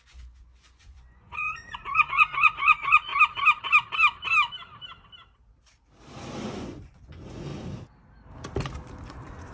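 A gull calling: a fast run of about a dozen loud, repeated yelping notes, roughly three a second, each note bending in pitch, that stops about halfway through. Two short bursts of scraping or rustling noise follow.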